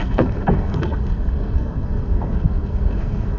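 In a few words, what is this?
water lapping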